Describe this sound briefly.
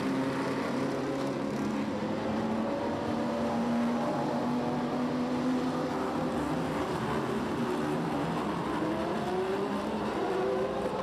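Engines of GT racing cars running loudly as the cars pass one after another at low pit-lane speed. Several engine notes overlap, mostly holding steady pitches.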